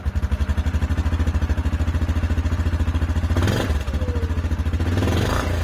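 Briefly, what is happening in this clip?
Yamaha Kodiak 450 ATV's single-cylinder four-stroke engine running through its stock exhaust tip, engine speed rising and falling several times.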